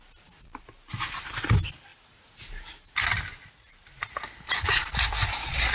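A book being handled and opened: paper rustling and pages turning, with a light knock about two seconds in. The rustling thickens over the last two seconds as the book is opened flat.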